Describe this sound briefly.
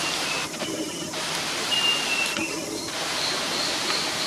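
Steady hiss of rainforest ambience.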